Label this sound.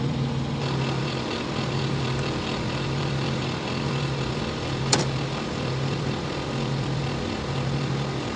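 truck engine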